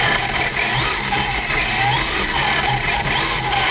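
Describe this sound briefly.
RC car's motor whining, its pitch sweeping up and down again and again as the car speeds up and slows through the corners, over a constant rushing noise.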